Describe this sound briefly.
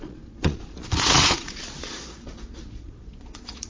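Foil trading-card pack wrappers being torn open and crinkled by hand, in irregular crackling bursts that come and go.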